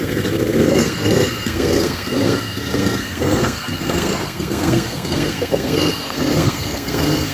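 80cc two-stroke bicycle engine kit running, its sound swelling and falling about twice a second.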